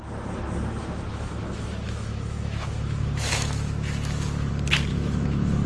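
Motorcycle engine idling steadily, a low hum that grows slightly louder, with a couple of brief scuffs or steps in the middle.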